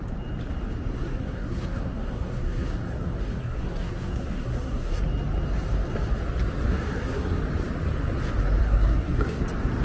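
Street ambience: a steady rumble of road traffic, swelling louder about nine seconds in as a vehicle passes close.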